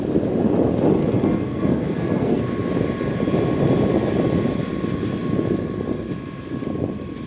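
A motor's drone with a faint steady whine over it, gradually fading away toward the end.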